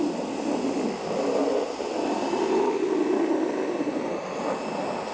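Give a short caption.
Kärcher K2 electric pressure washer running steadily, its water jet hissing under the surface cleaner attachment as it is worked over wet paving slabs.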